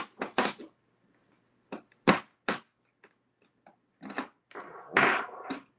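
Sharp clicks and knocks of chrome sockets being handled in a plastic tool case, as a 10 mm socket is pulled off its rail, with a longer rattle near the end.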